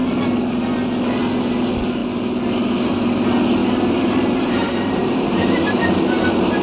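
A steady low mechanical drone with a noisy rumble.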